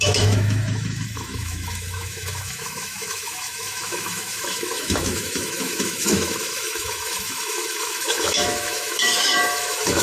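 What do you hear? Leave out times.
A metal spatula stirring and scraping mutton and masala around a pressure cooker pot, in several runs of quick strokes with pauses between, over a low sizzle of frying. This is the masala being bhuna-fried on a high flame.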